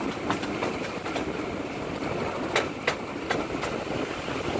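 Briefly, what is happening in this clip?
Heritage railway train running along the line: a steady rumble with frequent clicks from the wheels on the rails.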